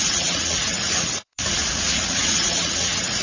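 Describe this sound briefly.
Oyster mushrooms sizzling as they are stir-fried in a hot pan and turned with chopsticks.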